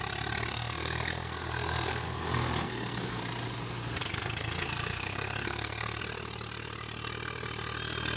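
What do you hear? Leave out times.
Tractor diesel engine running steadily under a broad rushing noise.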